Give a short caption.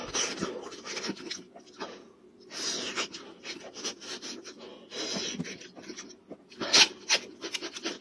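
Close-up eating sounds of a person eating cooked goat head by hand: wet chewing, lip smacking and sucking as meat is worked off the bone, in irregular bursts with breaths between.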